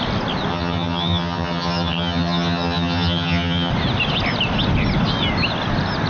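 Many small birds chirping and whistling without pause in short, quick, curving notes, over a low uneven rumble.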